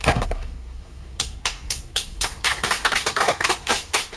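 Sharp hand claps, few at first and then coming faster and faster, several a second by the end.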